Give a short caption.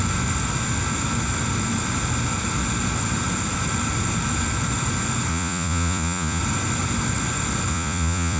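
Steady machine drone with a low rumble and a few faint high whines, unchanging throughout: continuous background noise picked up by the microphone.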